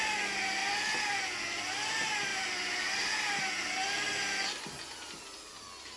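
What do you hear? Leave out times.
Electric paint polisher running on lacquered car bodywork.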